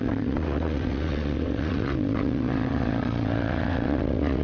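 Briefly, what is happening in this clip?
Yamaha Grizzly 400 ATV engine running under way, its revs rising and falling again and again as the throttle is worked along a dirt trail.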